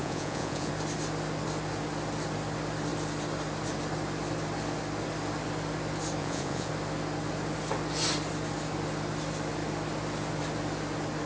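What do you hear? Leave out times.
Pencil scratching on paper in short, irregular sketching strokes, over a steady low hum.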